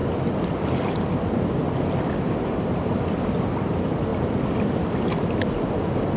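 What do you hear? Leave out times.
Steady rush of a fast-flowing river, with a few faint clicks from handling.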